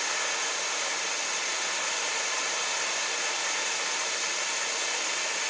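Steady hiss of a gas torch flame, burning without change, as it heats a case-hardened steel padlock shackle to a glow to anneal it.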